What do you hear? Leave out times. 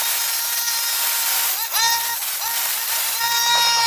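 Small cordless angle grinder with a sanding disc running against a cast-iron brake caliper, stripping old paint and rust down to bare metal. It is a steady grinding hiss with a faint whine, broken by a few brief dips where the disc leaves the metal.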